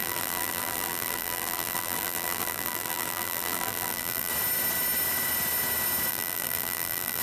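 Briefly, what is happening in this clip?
Cabin noise of a helicopter in flight: a steady rushing noise with a high, multi-tone turbine whine on top.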